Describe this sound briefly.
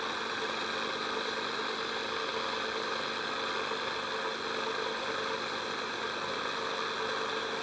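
Steady mechanical hum with hiss.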